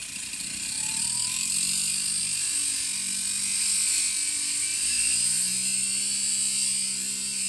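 Foredom-style flex-shaft rotary tool with an abrasive cutoff wheel grinding through a metal sling stud: a loud, steady high hiss of the wheel cutting metal over the motor's hum, which wavers in pitch as the load changes.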